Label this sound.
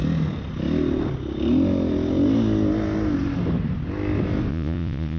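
motorcycle engine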